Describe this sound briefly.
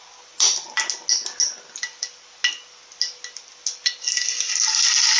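Masala-coated sardines frying in hot coconut oil in a pan.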